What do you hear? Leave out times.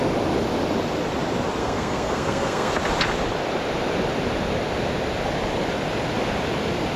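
Ocean surf breaking and washing up a pebble beach, a steady rushing wash of waves.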